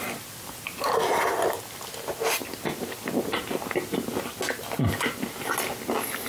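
A person chewing a mouthful of food, with many small sharp mouth clicks and a louder bite about half a second in.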